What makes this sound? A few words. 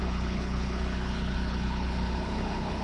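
generator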